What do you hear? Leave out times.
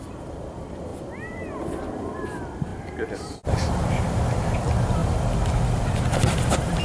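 A football kicked off the ground.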